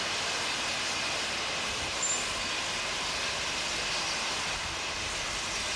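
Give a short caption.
Heavy diesel engines of a Liebherr R962 crawler excavator and a MAN dump truck running together in a loud, steady drone, as the truck pulls up beside the excavator for loading.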